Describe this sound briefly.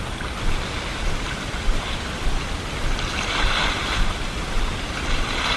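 Wind rumbling on the microphone in repeated gusts.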